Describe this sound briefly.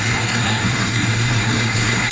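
Self-serve convenience-store latte machine running with a steady low hum as it dispenses milk over ice into a plastic cup.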